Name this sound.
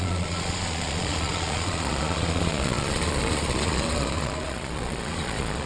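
truck engine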